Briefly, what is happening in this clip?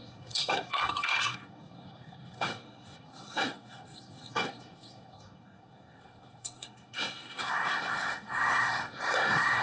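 A few sharp clicks and knocks while green chillies are cut against a fixed upright kitchen blade.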